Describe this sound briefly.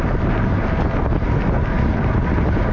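Wind rushing over the microphone of a camera on a racing bicycle moving at about 30 mph: a loud, steady rumble.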